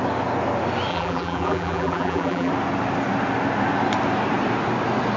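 Steady low rumble of vehicles, with a few short bird chirps about half a second in and again near the end.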